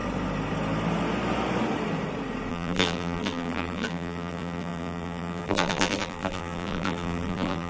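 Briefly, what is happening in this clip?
JCB 4CX backhoe loader's diesel engine running and revving as the machine and its loader arm are worked, with several sharp metal clanks.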